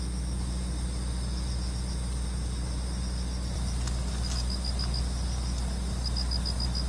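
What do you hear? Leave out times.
Crickets chirping steadily.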